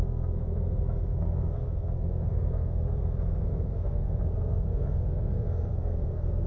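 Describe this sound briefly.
Scania R450's 13-litre straight-six diesel engine running steadily at low speed, a constant low rumble heard from inside the cab.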